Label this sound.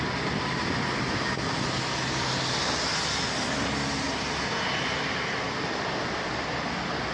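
road traffic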